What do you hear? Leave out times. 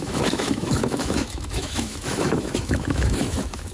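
Cardboard boxes and plastic packaging being handled: irregular knocks, thumps and crinkling as a gloved hand rummages through trash.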